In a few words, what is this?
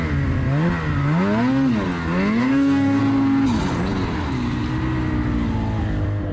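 snowmobile engine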